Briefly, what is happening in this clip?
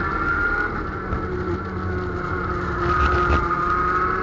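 A 125cc two-stroke KZ shifter kart engine heard onboard at full racing pace, loud and high-pitched, its pitch climbing again and again as it accelerates and dropping back between climbs.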